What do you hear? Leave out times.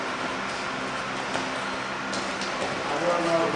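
Steady hum and hiss of room noise under faint, indistinct voices, with the scuffle of two grapplers on a mat.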